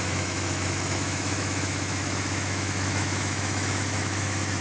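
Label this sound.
tractor engine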